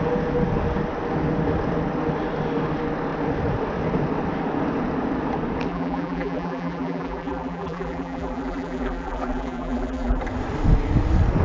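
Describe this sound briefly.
Bosch Performance Line e-bike mid-drive motor and tyres humming steadily while riding.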